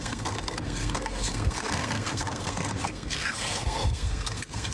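Thick, fluffy freezer frost being scraped and crunched: a dense, continuous crackling crunch.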